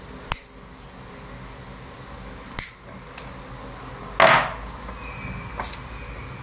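Nail clippers snipping fingernails: three sharp clicks a second or two apart, the third the loudest, then a couple of fainter ticks.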